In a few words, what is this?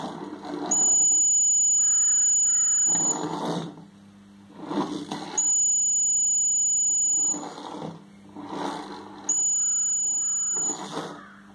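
buzzer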